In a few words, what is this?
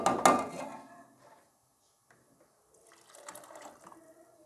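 cooking pot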